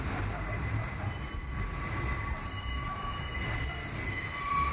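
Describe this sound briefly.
R46 subway car running, with steel wheels squealing against the rails in high, wavering tones that come and go over the steady low rumble of the train, heard from inside the car.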